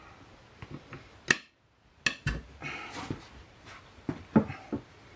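Steel tire irons clinking and knocking against each other and the alloy rim as they are worked in under the bead of a motorcycle rear tire, a handful of sharp metallic taps, loudest about a second in and again near the end.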